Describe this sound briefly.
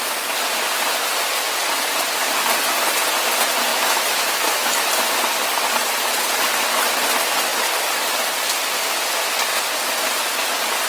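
Steady rain falling: an even hiss with many fine drop ticks.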